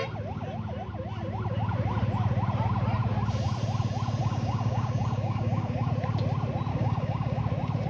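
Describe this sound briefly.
Emergency vehicle siren wailing in a fast, continuous warble over a low engine rumble.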